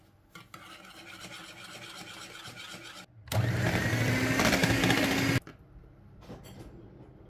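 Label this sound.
hand mixer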